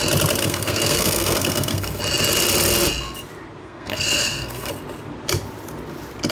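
Black domestic straight-stitch sewing machine running, stitching a piped sleeve panel into place: one steady run of about three and a half seconds, then a few short spurts of stitches.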